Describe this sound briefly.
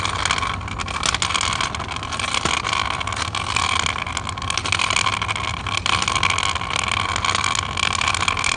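A steady mechanical whine over a low rumble.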